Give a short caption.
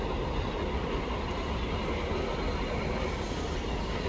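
Alsthom diesel-electric locomotive hauling a freight train at slow speed, its engine running with a steady rumble and no distinct knocks or horn.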